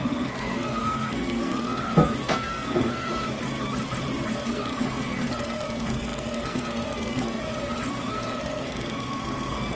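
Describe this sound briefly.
Delta 3D printer printing, its stepper motors whining in a tone that rises and falls smoothly over and over as the print head traces its path, over a steady hum. A few sharp clicks stand out.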